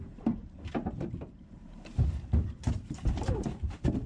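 Irregular knocks and thumps as a king salmon is hauled aboard in a landing net, the net and the thrashing fish bumping against the boat's side and deck.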